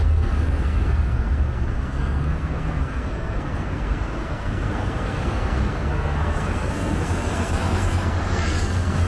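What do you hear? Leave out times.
Road traffic passing, a steady rumble of car engines and tyres.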